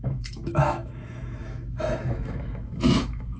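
A man's heavy breathing from the burn of an extremely hot Carolina Reaper chili chip, with two louder gasping breaths, one about a second in and one near the end.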